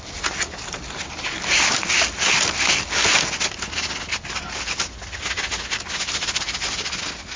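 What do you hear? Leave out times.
Sandpaper rubbed by hand over the wood of an old box, in quick back-and-forth strokes.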